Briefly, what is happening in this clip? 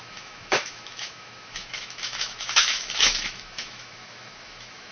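Foil trading-card pack and its cardboard box being handled and opened.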